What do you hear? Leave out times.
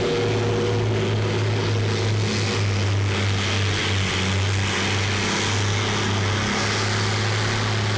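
Fendt diesel tractor pulling the weight-transfer sled under full load, its engine holding a steady, deep, loud note.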